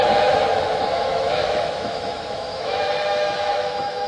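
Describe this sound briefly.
Geared steam locomotive chime whistles blowing long blasts.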